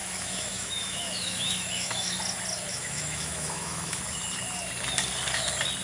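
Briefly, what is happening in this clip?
Outdoor insect chirping in a steady, evenly pulsed rhythm, with scattered short bird chirps over it and a low steady hum underneath.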